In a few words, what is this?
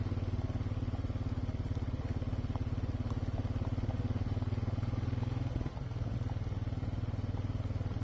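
vehicle engine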